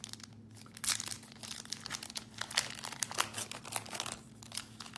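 Plastic trading-card packaging crinkling as it is handled and opened: a quick, irregular run of sharp crackles, loudest about a second in and again near three seconds.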